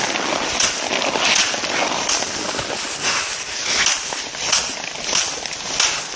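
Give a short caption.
Sheaves of rice being beaten by hand against stones to thresh out the grain.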